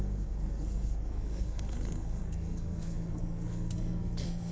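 A moving vehicle's engine and road noise: a steady low drone, with a few light clicks or rattles about two seconds in and again near the end.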